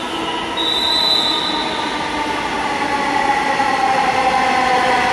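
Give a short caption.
Dhaka Metro Rail electric train coming into the station and braking, growing steadily louder, its motor whine made of several tones that slide down in pitch as it slows.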